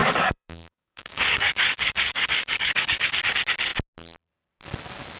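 Handsaw cutting through a board in quick back-and-forth strokes, in two stretches with a short break between; the sawing stops about four seconds in, leaving only a faint hiss.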